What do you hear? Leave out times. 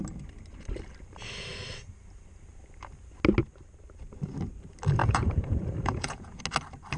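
Diver's breathing heard underwater.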